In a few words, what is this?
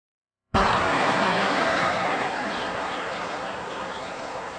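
ambient noise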